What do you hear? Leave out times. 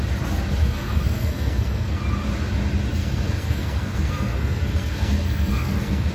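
Freight train passing close by: the steady low rumble of covered hopper cars rolling over the rails.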